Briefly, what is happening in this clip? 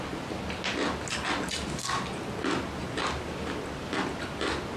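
A person chewing mouthfuls of rice and fish curry eaten by hand, close to the microphone.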